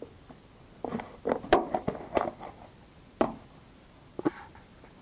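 Plastic tub being handled and its snap-on plastic lid worked off: an irregular series of sharp clicks and knocks, busiest from about a second in to halfway through, with single clicks later.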